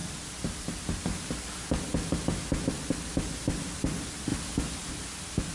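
Marker tip tapping on a whiteboard as characters are written stroke by stroke: a string of short, irregular clicks, a few a second, most of them in the middle stretch.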